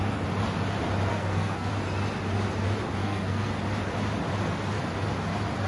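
Air bike (assault-style fan bike) being pedalled hard: its fan wheel spinning with a steady rush of air over a low hum.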